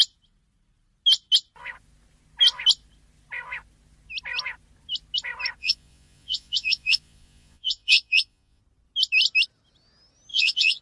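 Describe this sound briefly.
Rain quail calling.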